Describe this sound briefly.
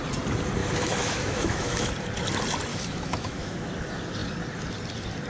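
Steady wind noise on the microphone, with water lapping around a plastic kayak and a few light clicks from handling gear aboard.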